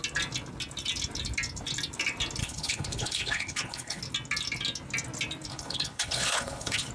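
Hot oil crackling and spattering in a frying pan on a gas burner, a dense patter of small pops over a low rumble. Two sharper metallic clicks about six seconds in, a utensil knocking against a metal pot.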